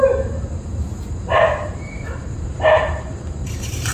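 Cat meowing: the falling tail of a long meow at the start, then two short meows about a second and a quarter apart.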